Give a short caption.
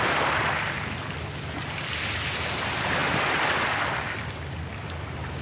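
Small ocean waves breaking and washing up a dark pebble beach.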